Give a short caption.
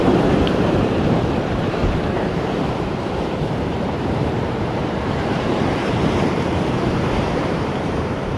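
Sea surf washing against the shore, with wind buffeting the microphone.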